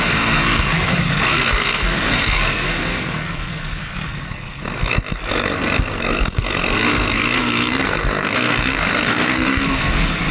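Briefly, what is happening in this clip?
Motocross dirt bike engine revving up and falling back again and again as the rider works the throttle and gears around the track.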